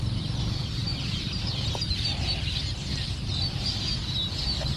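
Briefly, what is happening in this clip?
Short clucking bird calls over a steady high-pitched drone.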